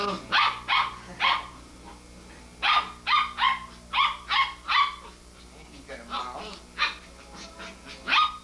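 Puppy yipping: short, high-pitched yaps in quick runs of three to six, with short pauses between the runs.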